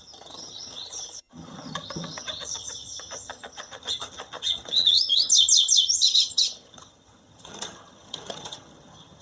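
Coleiro (double-collared seedeater) singing in the breeding cage: a series of high, quick notes that turns into its loudest fast run from about four and a half to six and a half seconds in. A rapid run of clicks comes before the loud part.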